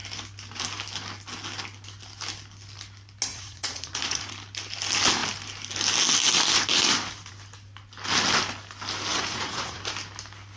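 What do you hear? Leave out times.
Thin clear plastic grocery bags crinkling as they are handled and pulled open, in irregular rustles with short pauses.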